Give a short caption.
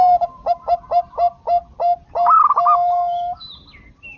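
Doves calling.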